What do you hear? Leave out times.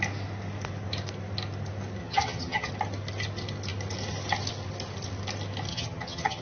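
Hot oil sizzling and crackling as a flour-coated chicken drumstick is lowered in for the first fry of a double fry.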